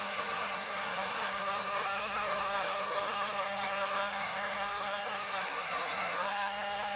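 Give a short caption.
FPV quadcopter's electric motors whining steadily.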